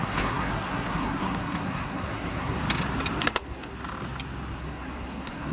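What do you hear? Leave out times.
Wood fire crackling and popping in a small steel fire box: irregular sharp snaps.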